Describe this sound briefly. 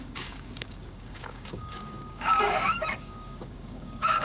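A toddler playing on plastic playground equipment.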